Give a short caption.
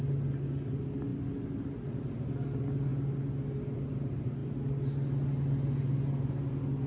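Rubber-tyred Montreal Metro train running slowly through the station.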